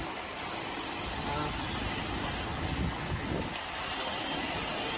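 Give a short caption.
Steady background noise with indistinct voices and passing road traffic, broken by low thumps as rolls of upholstery material are pulled and handled.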